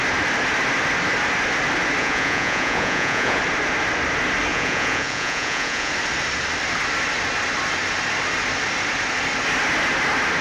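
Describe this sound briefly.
Large vertical log band saw running and sawing through a log as the powered log carriage feeds it past the blade: a loud, steady, hissing machine noise.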